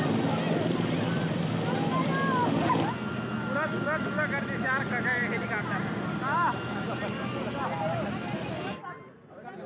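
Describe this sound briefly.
Helicopter coming in to land, its rotor and engine noise loud and steady.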